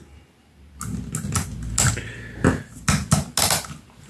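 Sharp clicks and taps of a small screwdriver and fingers working a control knob off a metal radio control panel, with handling knocks from the box. The clicking starts about a second in and comes in uneven bursts.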